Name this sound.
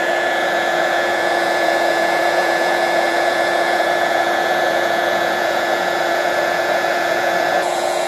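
hot-air blower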